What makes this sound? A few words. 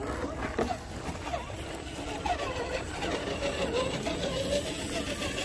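RC car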